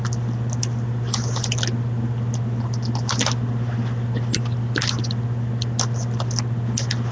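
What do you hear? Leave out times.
Plastic Rubik's cube layers clicking and clacking as they are twisted with bare feet, in irregular clusters of clicks with pauses between. A steady low hum runs underneath.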